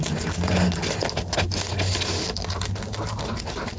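Close-miked chewing of a mouthful of Orion Choco Pie, a chocolate-coated cake with marshmallow filling: a rapid, continuous run of small mouth clicks and smacks.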